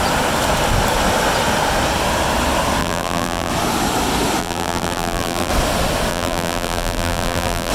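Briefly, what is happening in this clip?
Flooded, muddy creek running high and fast over its banks, a steady rush of water.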